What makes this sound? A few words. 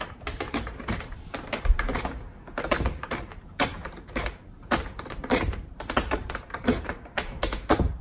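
cat scratching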